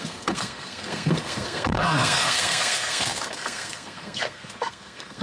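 Car door pulled shut with a heavy thump about one and a half seconds in, a man's loud sigh falling in pitch right over it. Softer clicks and rustles come before it as someone settles into the seat.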